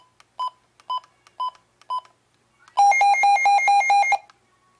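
Midland WR120 weather radio: five short beeps about half a second apart as its buttons are pressed, then a loud pulsing alert tone, about five pulses a second, for about a second and a half as the radio runs its siren test.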